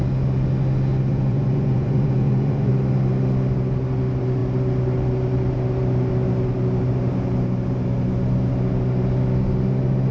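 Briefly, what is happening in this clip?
Jet ski engine running at a steady speed, one even motor note with a low rumble of water and wind beneath it.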